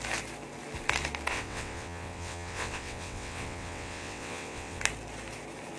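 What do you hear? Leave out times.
Bubble wrap and plastic packaging crinkling and crackling as it is pulled apart by hand, with scattered sharp crackles.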